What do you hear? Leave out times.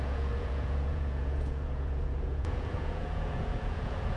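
Mitsubishi L300 Delica 4WD van's engine running steadily as the van drives along a dirt track.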